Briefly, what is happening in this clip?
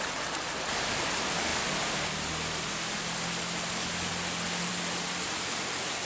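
Small mountain waterfall running with a steady rushing noise, its flow low in the dry season.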